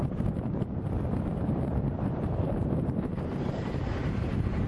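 Wind buffeting the microphone of a camera riding along on a moving electric bike: a loud, steady low rumble.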